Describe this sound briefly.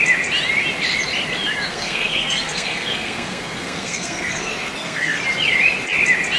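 Birds chirping and calling continuously over a faint, even background hiss.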